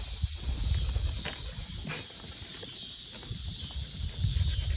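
A steady high hiss of insects chirping, with footsteps on gravel and dirt and an irregular low rumble on the microphone from the walking camera.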